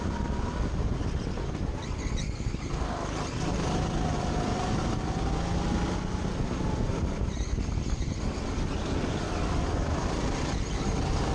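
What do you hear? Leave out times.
Go-kart engine running under load, heard from the driver's seat: its pitch rises on the straights and drops each time it slows for a corner, several times over.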